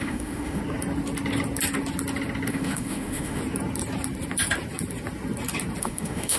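3.5 mm knitting needles clicking faintly and irregularly as stitches are worked, with a few sharper clicks about one and a half, four and six seconds in. A faint steady hum lies underneath.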